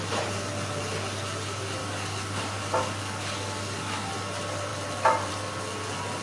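Steady background hiss with a low hum, and a few brief soft taps or clicks, the clearest about five seconds in.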